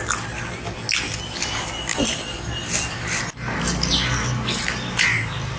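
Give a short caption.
Kids drinking chocolate milkshake from glasses.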